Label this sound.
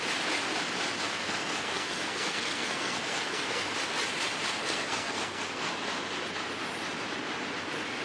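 freight train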